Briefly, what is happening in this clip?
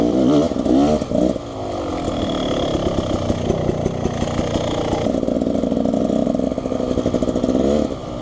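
Beta Xtrainer two-stroke dirt bike engine revving up and down as the bike is ridden along a dirt trail, the revs rising and dropping back again and again.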